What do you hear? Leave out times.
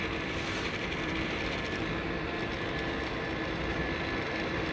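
Class 66 diesel locomotive's two-stroke EMD V12 engine running as it moves slowly at shunting speed, with a steady high whine. It grows gradually louder as the locomotive draws closer.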